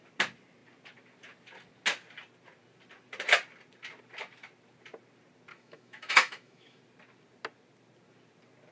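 A handful of short, sharp clicks and knocks at irregular intervals, the loudest about three and a half and six and a half seconds in.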